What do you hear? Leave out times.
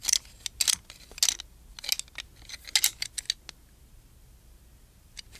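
Metal gun parts being handled: clusters of sharp, light metallic clicks and clacks.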